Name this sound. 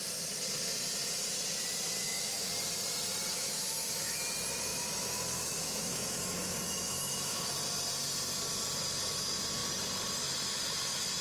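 helicopter engine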